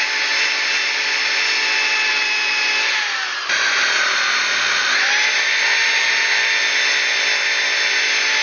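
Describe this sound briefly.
DeWalt random orbital sander sanding a steel hatchet head with a 400-grit disc.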